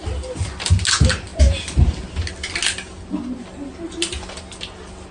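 Crab legs being cracked and snapped open by hand, a run of sharp cracks and dull knocks starting about a second in and lasting about two seconds.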